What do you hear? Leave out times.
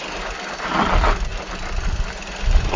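Hardtail mountain bike ridden over rough single track: tyres on dirt, chain and frame rattling.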